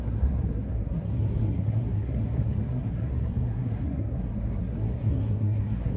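Steady low rumble of a ship's engine heard inside the wheelhouse.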